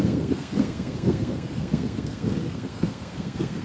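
Wind buffeting an outdoor microphone: an uneven, gusting low rumble.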